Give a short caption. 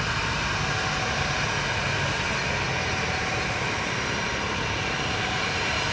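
Jet airliner's CFM56 turbofan engines running at taxi power on a Boeing 737-900ER as it turns onto the runway and lines up.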